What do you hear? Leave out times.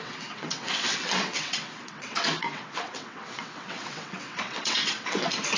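Irregular clinks, clicks and knocks of metal parts and hand tools being handled while a Jungle Boot wheel-holder bracket is fitted to a wooden trailer deck.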